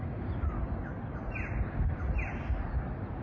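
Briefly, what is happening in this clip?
Birds calling at sunrise.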